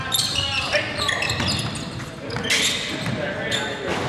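Basketball being dribbled on a hardwood gym floor, with short high sneaker squeaks and indistinct shouts from players during play.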